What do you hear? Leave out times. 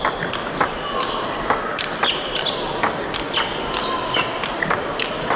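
Celluloid/plastic table tennis ball being struck back and forth in a rally.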